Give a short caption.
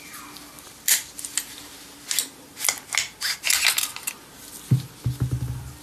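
Metal parts of a Zoraki 917 pistol clicking and clacking as it is taken apart by hand: a string of sharp clicks.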